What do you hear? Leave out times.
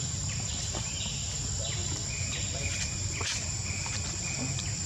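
Steady, high-pitched drone of forest insects, with a shorter chirping call repeating underneath.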